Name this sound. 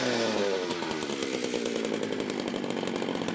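chainsaw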